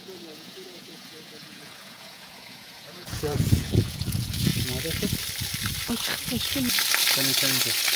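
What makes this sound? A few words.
running water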